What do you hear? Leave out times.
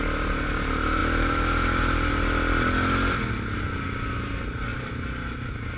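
ATV engine running under way on a snowy trail.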